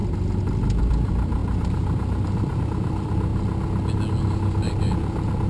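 Cessna 172M's four-cylinder Lycoming engine and propeller running steadily at low taxi power, heard from inside the cockpit.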